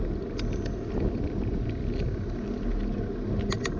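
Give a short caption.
Steady rumble of a knobby mountain-bike tyre rolling on an asphalt path.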